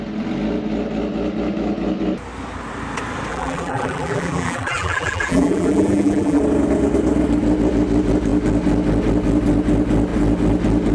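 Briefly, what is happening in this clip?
Kawasaki ZX-10R's inline four-cylinder engine with an aftermarket full-system exhaust idling steadily after being started.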